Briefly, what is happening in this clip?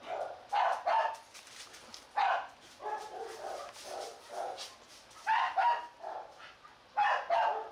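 Hmong bobtail dogs barking over and over in short, sharp barks, at times several in quick succession and at times singly.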